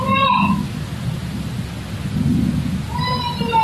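Two faint high-pitched animal cries in a near-silent room: a short one that rises and falls about half a second in, and a longer one that slowly falls in pitch near the end.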